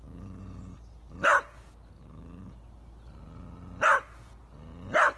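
A dog growling low in rumbles, each broken off by a sharp bark: one bark about one and a half seconds in and two more close together near the end. The growls and barks are play, urging a goat to chase.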